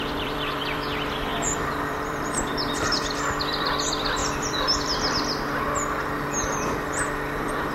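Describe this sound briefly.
Small birds singing repeatedly with short high chirps and trills.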